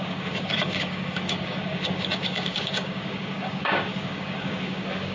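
Screwdriver prying and clicking against a steel seal housing as a worn oil seal is worked out, in short runs of light metal clicks, then one loud metallic clank about three and a half seconds in. A steady low hum runs underneath.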